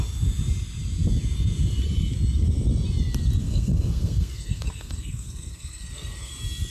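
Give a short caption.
Wind buffeting the phone's microphone, a loud uneven low rumble, with a faint steady high whine from the radio-controlled model plane's motor flying overhead.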